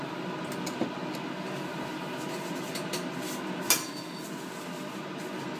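Light clicks and clinks of metal forceps and plastic culture vessels being handled, the sharpest clink about three and a half seconds in, over a steady background hum.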